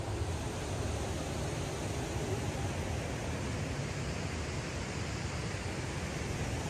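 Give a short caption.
Steady rush of cascading water, an even unbroken roar.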